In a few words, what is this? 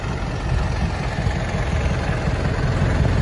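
diesel engine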